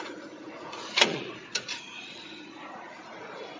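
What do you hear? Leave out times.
Light metal clicks and knocks as a metal thread-stand frame is handled and set in place on the machine.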